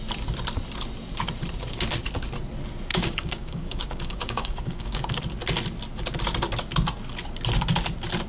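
Computer keyboard typing in irregular runs of keystrokes, with a few louder, quicker flurries.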